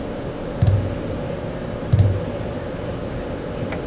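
Two single computer-mouse button clicks about a second and a half apart, with a fainter click near the end.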